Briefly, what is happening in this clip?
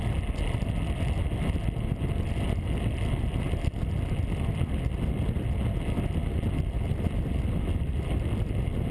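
Steady rush of wind and road rumble on a bicycle-mounted action camera's microphone during a fast road-bike descent, with no breaks or changes.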